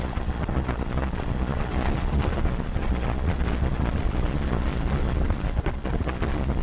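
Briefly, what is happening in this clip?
Steady wind rush over the microphone of a 2016 Honda CB500X motorcycle riding at freeway speed, mixed with the bike's running and road noise.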